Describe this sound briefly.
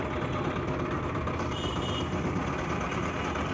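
Motor-driven sugarcane crusher running steadily, its belt-driven flywheel turning the steel rollers as cane stalks are fed through and crushed.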